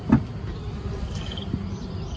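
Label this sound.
animal call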